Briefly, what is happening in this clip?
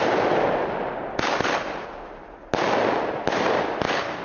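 Small consumer firework battery (cake) firing shot after shot, together with bird-scarer shells.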